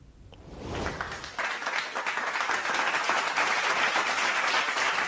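Applause from many people clapping, swelling in about a second in and then holding steady.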